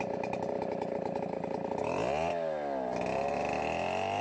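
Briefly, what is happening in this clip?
Stihl chainsaw engine running at high revs.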